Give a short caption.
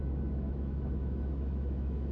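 Cabin noise of a Lockheed WP-3D Orion's four Allison T56 turboprop engines in flight, heard from inside the cabin: a loud, constant deep drone with a few steady high tones over it.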